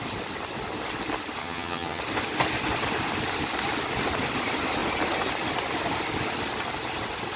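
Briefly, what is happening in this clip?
Passenger coach of a Thai ordinary train running slowly along a station platform, heard from an open door or window.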